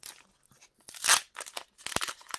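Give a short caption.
Foil wrapper of a Pokémon booster pack being torn open and crinkled by hand: a run of irregular crackling rips.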